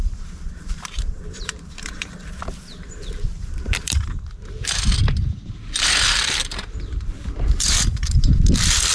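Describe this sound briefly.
Via ferrata lanyard carabiners clicking.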